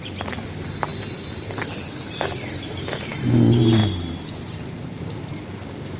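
Swollen, muddy river flowing with a steady rush, with a few light footsteps and high bird chirps. A little past halfway in, a short low call with a falling pitch stands out above the water.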